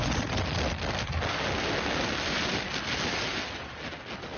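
Sandstorm wind buffeting the microphone: a heavy, gusting rumble with a hiss across the top, easing somewhat in the second half.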